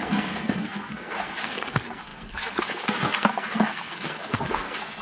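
Shallow water splashing and trickling as feet wade through mangrove mud, with scattered small knocks and clicks.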